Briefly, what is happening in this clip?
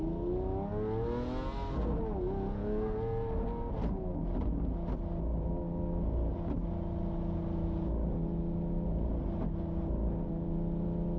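Lamborghini Aventador SVJ's V12 engine with a Novitec exhaust, heard from inside the cabin.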